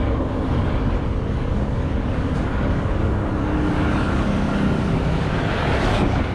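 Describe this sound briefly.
Motorcycle engine running steadily under heavy wind rumble on the microphone while riding.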